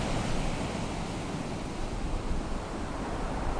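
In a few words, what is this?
ocean waves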